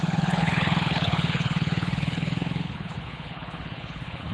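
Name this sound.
motorcycle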